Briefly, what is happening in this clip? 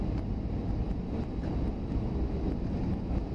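Airbus A320 cabin noise in flight on the approach: a steady low rumble of the engines and rushing air, heard through the cabin.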